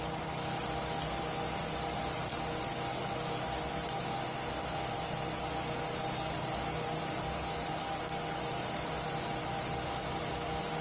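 Steady mechanical hum and hiss, like a room fan running, with a few faint clicks.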